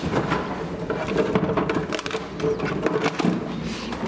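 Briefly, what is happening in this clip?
A refrigerator door is pulled open and the bottles and jars on its door shelf are handled, giving an irregular run of knocks and clinks.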